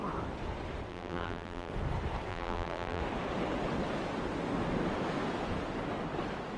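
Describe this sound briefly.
Surf breaking and washing over a rocky shoreline: a steady rushing noise, with wind on the microphone.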